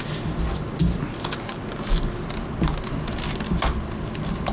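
Hands handling a small cardboard product box: about four sharp taps and clicks spread through, over faint rustling.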